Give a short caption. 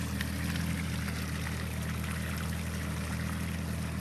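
Tractor engine running steadily while liquid cattle manure pours and splashes out of a tanker's rear spreader bar onto the soil.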